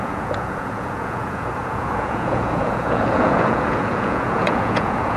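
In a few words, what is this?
background noise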